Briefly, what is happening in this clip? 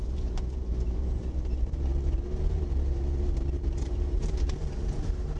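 Suzuki Jimny JA11's small turbocharged three-cylinder engine running steadily at low speed on a snow-covered road, heard from inside the cabin, its pitch rising and falling slightly. Scattered light clicks and ticks sound over it.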